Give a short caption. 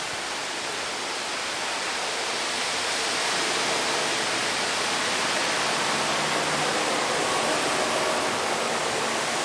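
Wind rushing through trees.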